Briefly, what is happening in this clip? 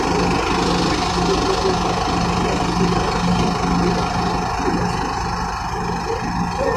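An engine idling, a steady low hum.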